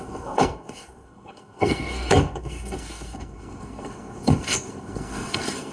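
Plastic clips of a BMW E90 rear door trim panel snapping and knocking into the door as the panel is pressed on. A handful of sharp knocks, the loudest about two seconds in.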